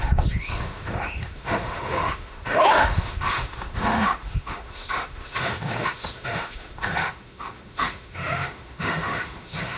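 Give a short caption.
Two dogs, a Doberman and a white shepherd, play-fighting.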